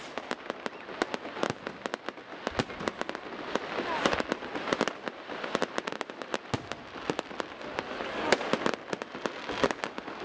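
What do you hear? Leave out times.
Fireworks display: many shells bursting in rapid succession, a dense, continuous run of bangs and crackling.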